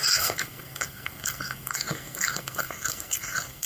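A cat eating wet food from a metal bowl: faint, quick, irregular smacking and chewing sounds, with a louder cluster just after the start.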